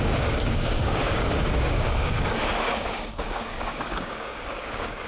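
Wind rushing over the camera microphone and mountain bike tyres rolling on loose volcanic gravel during a descent. The low rumble dies away about two and a half seconds in as the bike slows, leaving a quieter rustle with a few small clicks.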